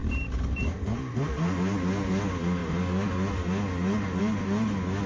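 Snowmobile engine revving under load, pushing two riders through deep powder snow, its pitch rising and falling with the throttle. Two short high beeps sound about half a second apart about half a second in.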